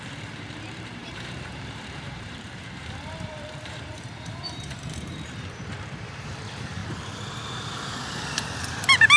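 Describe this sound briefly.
Steady motorcycle engine and road noise while riding.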